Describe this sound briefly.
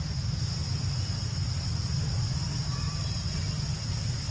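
Steady high-pitched insect drone over a low rumble.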